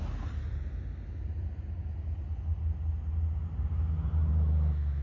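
Steady low rumble of passing highway traffic, swelling about four seconds in as a vehicle goes by.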